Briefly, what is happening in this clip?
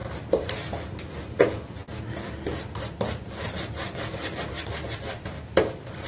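Shaving brush working lather over a face and beard: faint, soft rubbing with a few brief louder strokes.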